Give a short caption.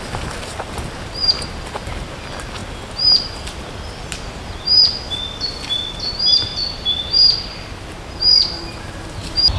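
Songbirds calling with a string of short, sharp high chirps.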